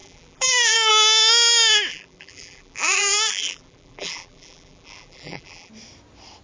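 Baby vocalizing: one long, high, steady fussy whine lasting about a second and a half, then a shorter one about a second later, followed by a few faint small sounds.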